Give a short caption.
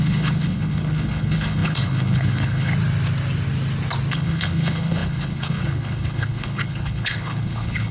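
Person chewing a mouthful of crispy batter-fried anchovies.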